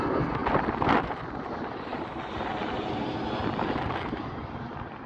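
Jet engines of a twin-engine airliner climbing out after takeoff: a steady jet roar that slowly fades as the plane moves away.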